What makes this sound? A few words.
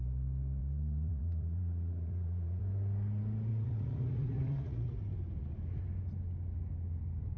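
car engine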